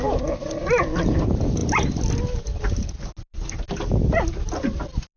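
An excited dog whining faintly in a few short whimpers.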